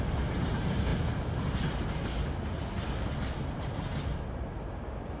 Field recording of train sounds
field-recording, railway, train